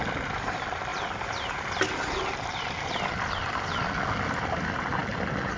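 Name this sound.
frying oil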